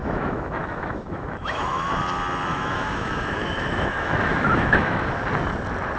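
Electric motor and propeller of a foam-board RC Storch spinning up for a takeoff run. About two seconds in the sound jumps up with a whine that rises in pitch and then holds steady. Wind buffets the microphone.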